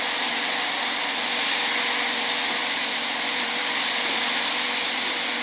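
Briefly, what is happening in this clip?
Steady mechanical drone: a constant two-note hum under an even hiss, unchanging in level.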